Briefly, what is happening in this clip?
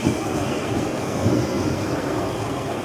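Toyota 4Runner's 4.0-litre V6 engine idling steadily, running to circulate fluid through a newly installed transmission cooler while its lines are checked for leaks. The sound slowly gets a little quieter.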